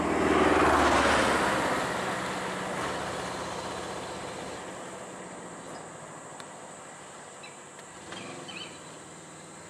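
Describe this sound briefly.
Vehicle engines idling under a steady high-pitched insect drone.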